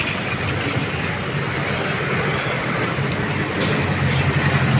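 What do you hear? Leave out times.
Street traffic.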